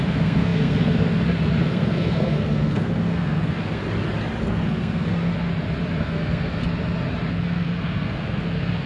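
A 1977 Chevrolet Caprice's engine idling steadily, heard from inside the car's cabin. Near the end its pitch briefly rises and falls again.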